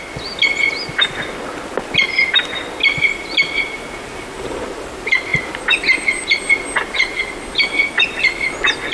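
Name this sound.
falcon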